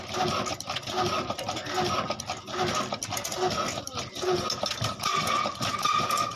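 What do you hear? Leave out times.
Large-flywheel stationary diesel engine running slowly.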